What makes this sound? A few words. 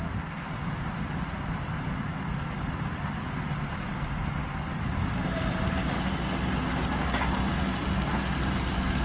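engine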